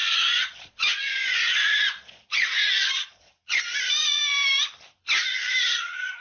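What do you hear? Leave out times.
A cat caterwauling: a few short cries.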